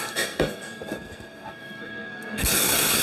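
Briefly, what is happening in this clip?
MIG welder tack-welding a thin steel sheet-metal patch strip.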